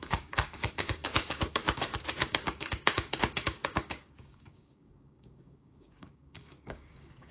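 Tarot deck being shuffled by hand: a rapid run of card clicks, about ten a second, for roughly four seconds, then only a few soft taps as the cards settle.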